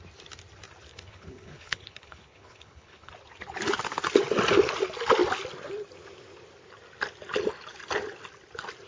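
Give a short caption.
A hooked pike thrashing at the water surface.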